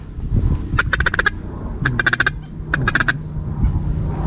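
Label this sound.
duck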